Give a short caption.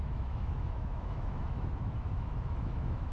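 Car driving slowly on a paved road: steady low rumble of engine and tyres, with a faint steady whine above it.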